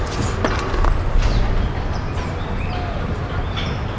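Outdoor ambience: birds chirping with short high calls over a steady low rumble. There are a few light clicks about half a second in.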